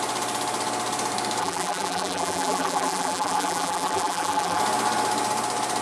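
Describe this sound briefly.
Home-movie film projector running.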